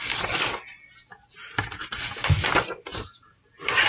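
Pages of a hardcover picture book being opened and turned by hand: soft paper rustles in several short spells, with a few light clicks.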